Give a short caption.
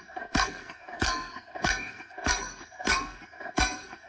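Springfield XDM OSP pistol in 10mm Auto fired in a steady string.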